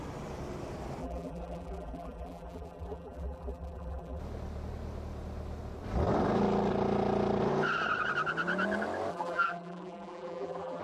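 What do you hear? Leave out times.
C8 Corvette convertible's V8 engine in a series of hard runs: loud passes and launches with the engine pitch climbing as it accelerates, separated by quieter stretches of steady engine sound.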